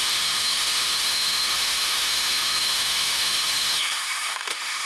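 Vacuum cleaner running with a steady hiss and a thin high whine, used to clean dirt out of a production printer; about four seconds in it is switched off and its whine winds down, followed by a couple of clicks.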